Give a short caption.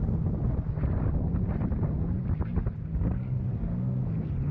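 Jet ski engine running at steady cruising speed, its hum wavering slightly in pitch, with wind buffeting the microphone and water rushing and spraying off the hull.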